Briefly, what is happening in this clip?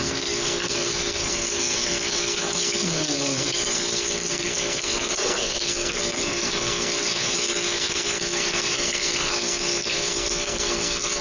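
Battered chicken pieces deep-frying in a wok of hot oil, a steady sizzling and bubbling.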